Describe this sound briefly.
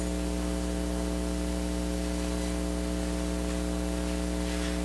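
Steady electrical mains hum: a low buzz with a stack of steady overtones.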